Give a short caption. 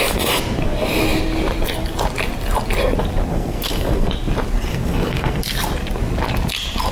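Close-miked biting and chewing of a chocolate-chip bread pastry: a steady run of wet mouth clicks and light crunches.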